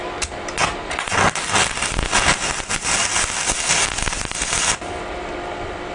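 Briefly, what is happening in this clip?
Stick (shielded metal arc) welding on mild-steel rebar: a few sharp spits as the electrode strikes the joint.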